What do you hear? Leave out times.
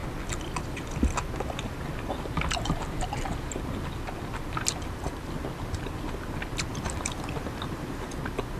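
Close-up chewing of cooked shrimp.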